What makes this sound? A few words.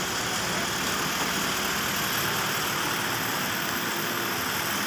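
excavator engine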